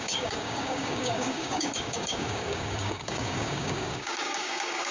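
Scattered light metallic clicks and clinks of a spanner working the bolts of a motorcycle's cylinder head cover as they are tightened, several in quick succession near the end.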